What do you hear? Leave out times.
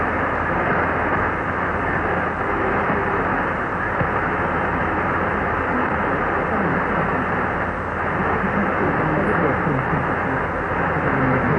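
Weak shortwave AM signal from Radio Congo on 6115 kHz through a Kenwood TS-2000 receiver: a voice faintly heard under steady static and hiss. The audio is muffled and narrow.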